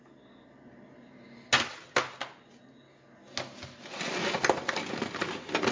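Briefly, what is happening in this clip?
Baked cornmeal cookies clattering and scraping against a metal baking tray as they are gathered up by hand: scattered sharp knocks.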